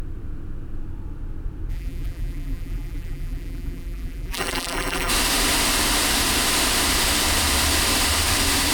SBG, Puigneró, antigua fábrica - Sótano, depósitos
Ambiente en el sótano de la fábrica, en una zona ahora desocupada, donde aún se encuentran los depósitos de combustible y productos químicos utilizados por la antigua fábrica Puigneró.